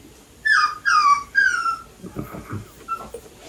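Maltese puppy whining: three short, high, falling whines in quick succession about half a second in.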